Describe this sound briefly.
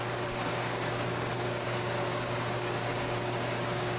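Steady hiss with a low hum and faint steady tones from running induction heating equipment while the part in the coil heats up.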